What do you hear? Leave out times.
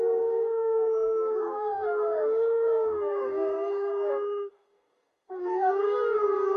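Timber wolves howling.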